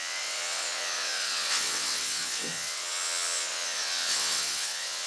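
Electric impact wrench running on the cylinder nuts of a twin-cylinder snowmobile engine, its motor pitch sweeping up and down several times as the trigger is worked.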